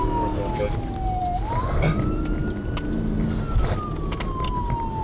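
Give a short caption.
Police cruiser siren in wail mode.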